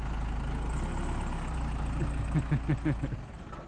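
Case 580 backhoe loader's diesel engine running with a steady low hum as the machine drives, fading away near the end. A few short rising pitched sounds come over it a little past halfway.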